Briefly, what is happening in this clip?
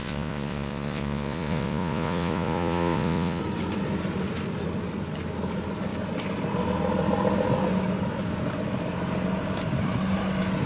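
John Deere 7720 tractor's six-cylinder diesel engine running steadily under load while pulling a plough, a low drone with a steady hum of tones. It is heard first from inside the cab.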